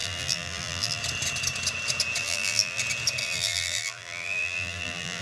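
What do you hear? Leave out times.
Electric hand mixer running with its beaters in brownie batter in a plastic bowl. The motor's high whine sags in pitch and recovers several times as the batter loads the beaters, with runs of clattering clicks.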